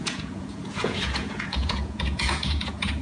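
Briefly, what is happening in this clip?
Typing on a computer keyboard.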